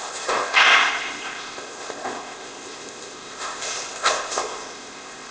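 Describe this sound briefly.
A baby monkey tugging at green lotus seed pods on a plate, giving a run of short, irregular scrapes and rustles as the pods and plate shift on the wooden floor.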